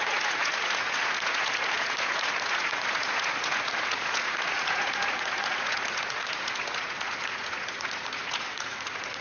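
Large crowd applauding steadily, a dense patter of many hands clapping that eases off somewhat toward the end.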